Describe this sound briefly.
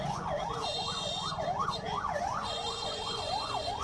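A siren yelping.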